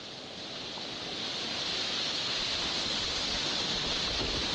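Doncaster River rapids at low water: a steady rushing hiss of whitewater that grows steadily louder, with low rumbles on the microphone around the fifth second.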